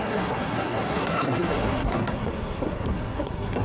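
Steady street and traffic noise, with a short high chirp a little over a second in, a single dull thump about two seconds in, and a few light clicks after it.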